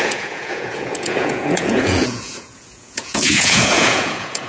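A single loud rifle shot about three seconds in, ringing out and fading over about a second. A few fainter sharp cracks come earlier.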